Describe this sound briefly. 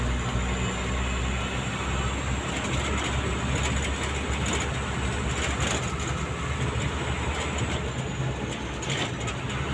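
Vehicle engine and road noise heard from inside the cab while driving.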